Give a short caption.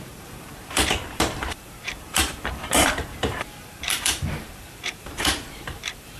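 Folding metal stepladder being handled and opened out: a series of irregular sharp clacks and knocks of its metal legs and joints.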